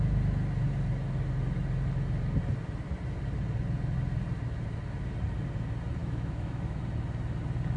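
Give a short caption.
A 4x4's engine running under load, heard from inside the cabin as it climbs a steep dirt trail.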